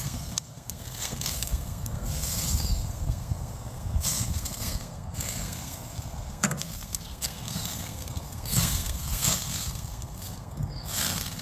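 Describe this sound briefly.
Lamb seekh kebabs sizzling on a charcoal barbecue, with fat dripping onto the hot coals and crackling in many irregular pops, over a steady low rumble.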